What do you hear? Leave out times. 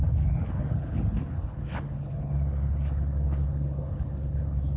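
Insects trilling steadily over a low steady rumble of outdoor noise, with a few faint sharp ticks.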